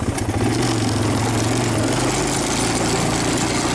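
2000 Honda Recon 250 ATV's single-cylinder four-stroke engine running at a steady note while the quad is ridden. A constant rushing noise sits under it.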